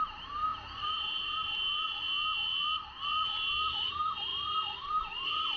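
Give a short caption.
Ambulance siren in a fast yelp.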